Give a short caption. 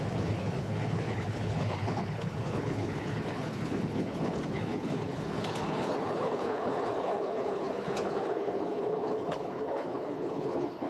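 JR West 521 series electric train running, heard inside the passenger car: a steady rumble of wheels and running gear on the track, with occasional sharp clicks from the wheels passing rail joints.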